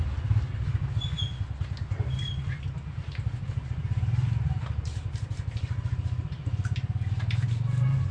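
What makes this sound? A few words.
engine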